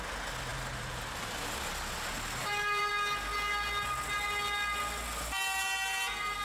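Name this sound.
car horn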